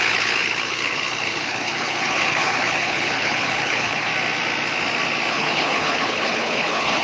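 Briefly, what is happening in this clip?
New Holland 640 tractor's diesel engine running at a steady speed, powering a belt-driven thresher, in a continuous even mechanical drone with a low steady hum.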